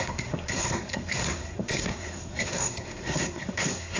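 Chopped pecan pieces clicking and rattling against a glass bowl as a hand digs through them: a run of irregular light clicks, several a second.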